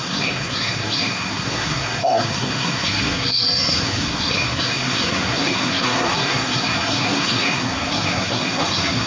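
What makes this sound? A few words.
animal calls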